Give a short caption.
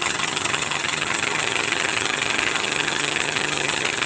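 Mitsubishi L300 four-cylinder diesel engine idling with a steady diesel clatter, freshly started after a timing belt replacement.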